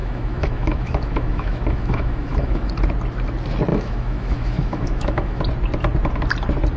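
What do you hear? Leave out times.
Wooden paint stick stirring thinned varnish in a plastic tub, making a continuous run of light clicks, taps and scrapes against the tub's sides. A steady low hum runs underneath.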